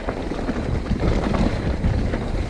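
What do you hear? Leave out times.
Wind buffeting the microphone over a constant rumble and rattle of a mountain bike running down a rough dirt trail, with many small knocks from the bike.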